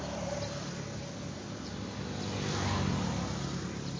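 A motor vehicle passing on the road: its engine hum grows louder to a peak about three seconds in, then fades.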